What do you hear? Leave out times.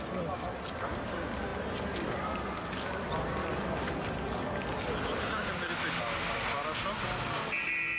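Busy street at night: steady traffic noise from passing cars, with people talking.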